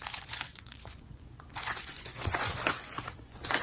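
Plastic-wrapped rolls of glittery sparkle mesh crinkling as they are handled, in several bursts with a quieter pause between one and two seconds in.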